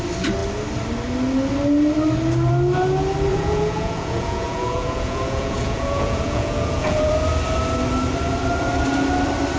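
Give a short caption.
Seibu 2000 series electric train pulling away and accelerating.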